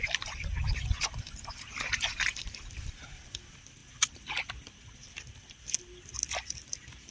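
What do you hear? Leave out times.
Shallow water sloshing and splashing as a person wades through it and reaches into it by hand, in irregular bursts.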